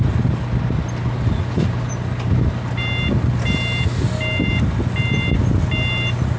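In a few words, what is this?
reversing alarm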